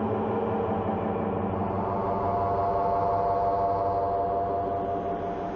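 A sustained droning tone made of many steady pitches held together, swelling slightly through the middle and fading out near the end.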